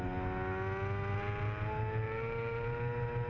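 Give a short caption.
Sport bike's engine at racing revs, heard onboard. It holds high and steady.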